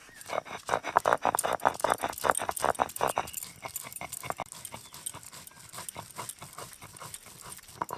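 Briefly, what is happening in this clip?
Stone roller rocked and rubbed over a grooved stone grinding slab (sil-nora), crushing mustard seeds and ginger into a paste.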